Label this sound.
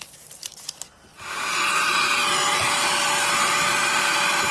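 vacuum cleaner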